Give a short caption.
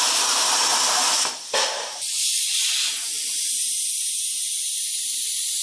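Hypertherm Powermax 45 XP plasma cutter's machine torch cutting steel plate on a CNC table: a loud, steady hiss of the plasma arc and air jet.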